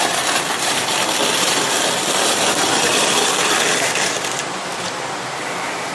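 Multi-disc rolling candy cutter scoring a set slab of milk chocolate Fruity Pebbles cereal bark, the blades pressing through the chocolate and cereal. A faint rough noise, with one sharper click about one and a half seconds in, easing off after about four and a half seconds.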